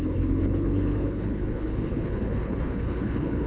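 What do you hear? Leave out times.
BMW R1200 R air/oil-cooled boxer-twin engine running as the motorcycle rides along, heard from the rider's helmet.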